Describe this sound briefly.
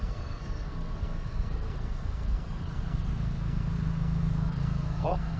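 Steady rumble of road traffic and wind on the microphone while riding a bicycle beside a busy road.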